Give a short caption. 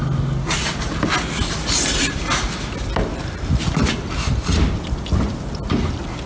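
Engine oil from a BMW R1200RT's boxer-engine sump draining in a stream into a plastic drain pan. The oil splashes and patters, with irregular sharp knocks scattered through it.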